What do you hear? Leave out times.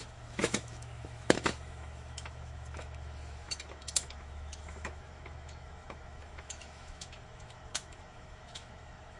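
Metal hand tools and sockets clinking and rattling as they are handled, in scattered sharp clinks over a low steady hum.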